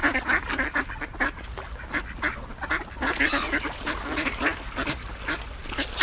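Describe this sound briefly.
A flock of ducks quacking without a break, many calls overlapping.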